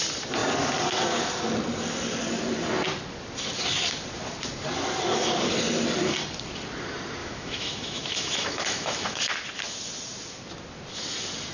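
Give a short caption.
A large sheet of thin kami origami paper being folded by hand against a table: rustling as the sheet is lifted and slid, and sharp crackles as the creases are pressed flat.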